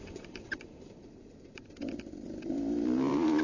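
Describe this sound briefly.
Dirt bike engine under hard acceleration, climbing in pitch in quick rising sweeps as it revs up through the gears.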